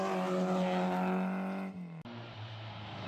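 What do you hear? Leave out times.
Historic rally car engines running hard at high revs as cars pass on a tarmac stage, in three edited clips.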